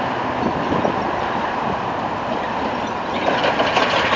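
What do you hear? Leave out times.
Florida East Coast Railway intermodal freight train running on past: a steady rumble with scattered wheel clicks, slowly fading.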